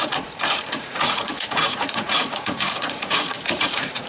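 Hand socket ratchet clicking in quick back-and-forth strokes, backing out a broken-loose brake caliper bracket bolt.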